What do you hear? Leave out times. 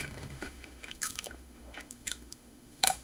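Close-miked chewing and biting of sausages with snappy casings: many sharp, wet clicks and crunches from the mouth, over a faint steady low hum.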